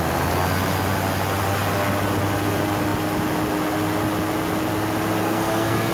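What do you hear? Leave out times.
Powered parachute's engine and pusher propeller running steadily.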